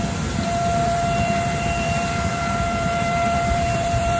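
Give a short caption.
Geyser erupting: a steady low rushing rumble from the water jet.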